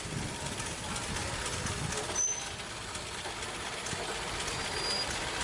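Model T Ford railcar's four-cylinder petrol engine running as the railcar rolls past on the rails, a steady mechanical rumble and clatter. One brief high squeak comes near the middle.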